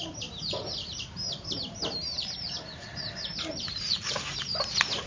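Birds calling: a rapid run of high, falling peeps, about six a second, with a few lower clucking calls under them. A few faint taps come near the end.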